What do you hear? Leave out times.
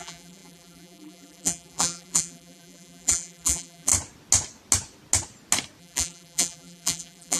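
Hammer driving nails into a wooden frame.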